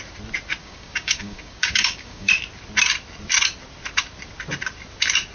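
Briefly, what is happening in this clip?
Irregular sharp clicks and clacks of hard plastic: 3D-printed PLA gears and frame knocking and snapping together as they are handled and fitted by hand.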